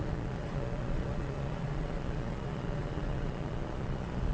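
Eicher-chassis AC sleeper bus cruising at a steady speed, heard from inside the front of the cabin: a steady engine hum mixed with road noise.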